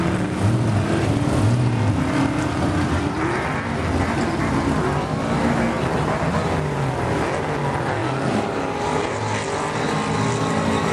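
Car engine revving hard in repeated blips, its pitch rising and falling as the car drives past.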